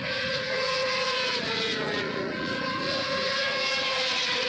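Racing motorcycles running at high revs past the grandstand: a loud, steady high engine note that dips a little midway and falls away near the end.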